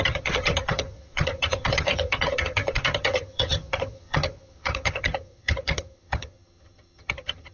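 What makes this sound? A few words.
keyboard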